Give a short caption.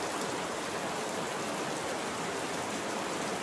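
Heavy rain falling steadily on a roof, an even, unbroken hiss with no thunder claps.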